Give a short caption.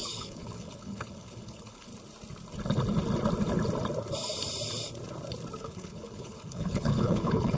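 Scuba diver's breathing heard underwater.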